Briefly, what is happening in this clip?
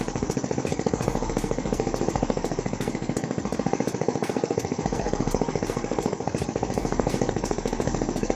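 Small engine running steadily, driving a belt-driven stainless-steel sugarcane peeling machine as cane stalks are fed through its blades.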